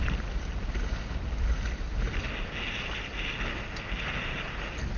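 Wind buffeting the microphone and water washing past the hull of a Lightning sailboat under way, with a brighter hiss rising for a second or so in the middle.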